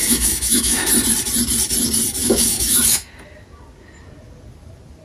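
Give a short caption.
A Mora Companion knife's Scandi-ground steel blade is stroked back and forth on a wet whetstone, giving a steady gritty rasp of steel on stone.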